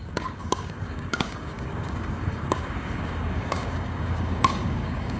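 Sharp pocks of a plastic pickleball being struck, about six at uneven spacing, the loudest near the end. Under them a low rumble of passing road traffic builds from about one and a half seconds in.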